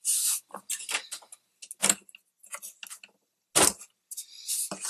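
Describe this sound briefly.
Hands handling hard plastic parts of a radio-controlled model truck: irregular clicks, knocks and rubbing as the clear plastic top of its chassis box is worked loose and lifted.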